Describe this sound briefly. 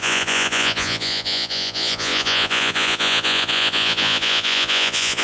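SP7 spirit box sweeping through radio stations.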